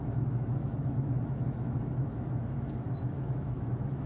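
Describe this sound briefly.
Steady road and engine noise of a moving car heard from inside the cabin: a constant low hum with tyre rumble.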